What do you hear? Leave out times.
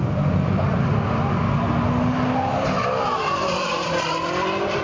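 A low engine rumble.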